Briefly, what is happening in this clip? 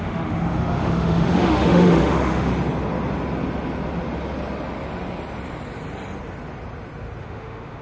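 A motor vehicle passing by on the road.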